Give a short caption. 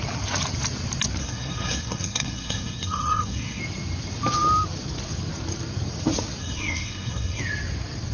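Outdoor ambience: a steady low rumble.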